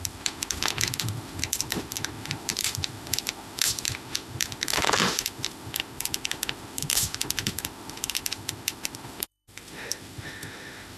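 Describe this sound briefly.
Wood campfire crackling quietly.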